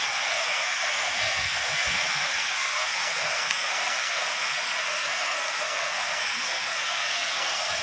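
Muddy floodwater pouring over the earthen bunds of flooded paddy fields: a steady rush of water, the overflow from a breached tank flooding the fields.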